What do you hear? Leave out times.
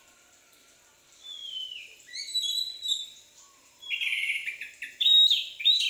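A caged orange-headed thrush (anis kembang) singing vigorously, in three bouts of varied whistled phrases and fast trills with short pauses between.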